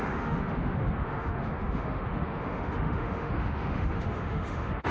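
Jet engine noise of an Airbus A320 climbing away after takeoff, with strong wind rumbling on the microphone. About five seconds in the sound cuts out briefly, and a louder jet engine sound from another takeoff begins.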